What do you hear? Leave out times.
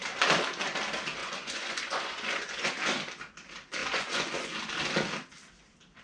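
Saw chain and its packaging being handled on a workbench.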